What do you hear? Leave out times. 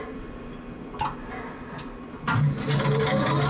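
A few faint clicks.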